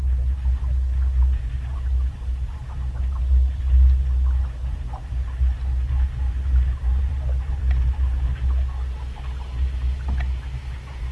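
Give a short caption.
Wind buffeting the microphone in a gusting low rumble, over the wash and small splashes of water along the hull of a sailboat under way.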